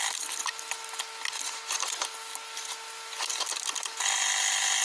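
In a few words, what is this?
sewing machine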